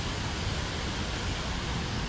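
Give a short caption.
Large waterfall in flood: a steady, even rush of falling water.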